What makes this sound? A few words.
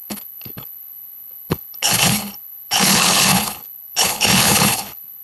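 sewing machine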